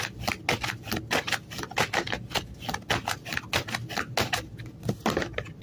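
A deck of tarot cards being shuffled by hand: a quick, irregular run of card flicks and slaps, about five a second.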